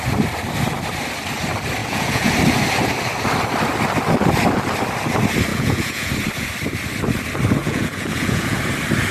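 Wind buffeting the microphone in uneven gusts, over the hiss of small waves breaking on a shingle beach below.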